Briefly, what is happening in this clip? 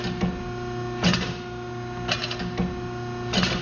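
Steady machine hum, made of several tones, from a hydraulic U-bolt bender's power unit running.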